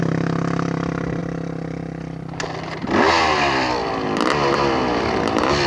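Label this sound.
off-road vehicle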